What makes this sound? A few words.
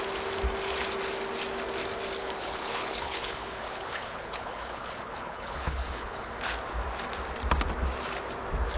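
wind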